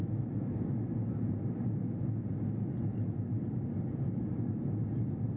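Steady low cabin roar inside an Airbus A330-300 airliner descending on approach: engine and airflow noise heard from a window seat.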